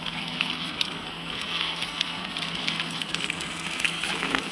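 Pillow-type flow-wrap packing machine running a test cycle after the product position was re-set. A steady mechanical whirr with a fast patter of light clicks and a low hum.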